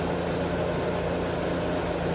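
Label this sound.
router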